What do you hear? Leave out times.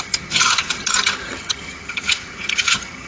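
Black plastic pieces of a Crazy Octahedron Plus twisty puzzle clicking and clattering as they are handled and fitted together by hand, in irregular clusters of sharp clicks with short pauses between.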